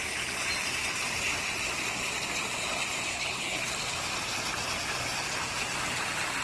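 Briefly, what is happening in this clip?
Water gushing from a pipe outlet into a shallow pond, a steady rushing and splashing that does not let up.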